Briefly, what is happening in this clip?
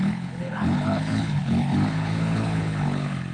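Small motorcycle engine revving hard and unevenly as the bike is worked free of a muddy rut, its pitch rising and falling.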